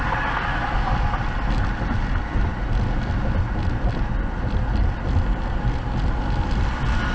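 Steady low road noise inside a car's cabin at highway speed: tyres and engine, with some wind.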